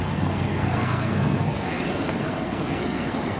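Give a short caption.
Insects chirring steadily, with a fast, high pulsing trill over a continuous high hum.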